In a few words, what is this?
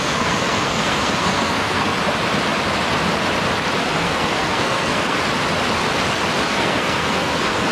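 stream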